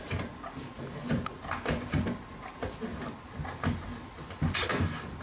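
Light clicks and knocks of a hex key and cap head screws being started into a wooden chair frame, irregular and loudest a little after four and a half seconds in.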